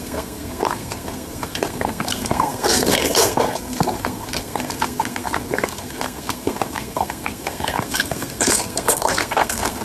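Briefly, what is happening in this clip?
Fresh figs being bitten and chewed.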